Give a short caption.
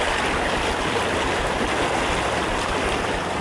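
Loud, steady rush of sea wind and surf.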